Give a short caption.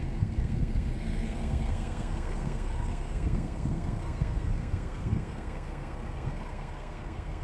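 DAF XF 480's PACCAR MX-13 inline-six diesel engine idling steadily, with uneven low rumbles of wind buffeting the microphone.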